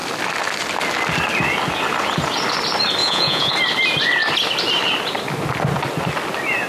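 Small songbirds singing and chirping, with a fast run of repeated high notes about two and a half seconds in, over a scatter of footsteps on a path.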